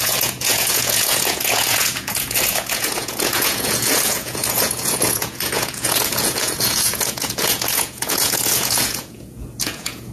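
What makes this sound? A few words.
plastic bag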